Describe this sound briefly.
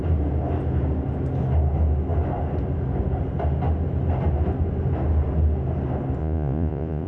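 Keihan 8000 series electric train heard from inside the passenger car, running through a tunnel: a steady low rumble and hum of wheels and running gear, with scattered faint clicks.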